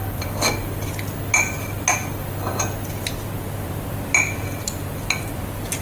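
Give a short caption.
Metal tongs and kitchen scissors clinking against a ceramic plate while a cooked chicken thigh is cut up, with sharp clinks at irregular intervals.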